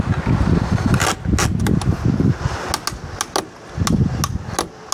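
Ratcheting wheel strap of a Thule OutWay Platform bike rack being pulled tight around a bike's rear wheel: a run of sharp clicks from about a second in, coming quickly in the second half.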